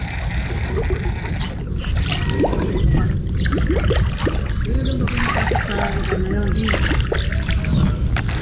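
Fishing lure splashing and gurgling along the water surface as it is reeled in, with scattered small clicks and one thump about three seconds in.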